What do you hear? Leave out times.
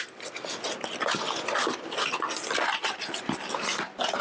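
Cardboard box being opened by hand: flaps and sides scraping and rubbing, with short crackles and taps.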